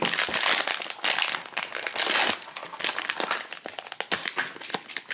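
Crinkly packaging from a blind-boxed vinyl figure being torn open and handled, with a dense, irregular crackling that comes and goes.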